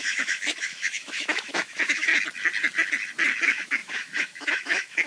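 A flock of mallards quacking, many short overlapping calls several a second.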